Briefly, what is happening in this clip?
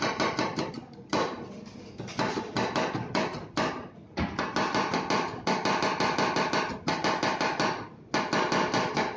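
Two steel spatulas rapidly chopping Oreo cookies against a stainless-steel cold plate for rolled ice cream.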